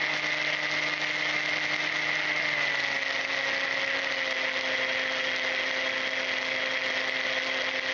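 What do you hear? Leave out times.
Brushless electric motor and propeller of a Volantex Ranger EX RC plane running steadily in flight, heard from the onboard camera with wind rush.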